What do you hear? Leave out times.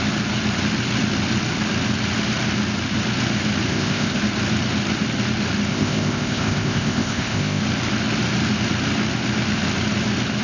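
Avro Lancaster's four Rolls-Royce Merlin V12 engines running together on the ground with propellers turning, a steady, even engine drone.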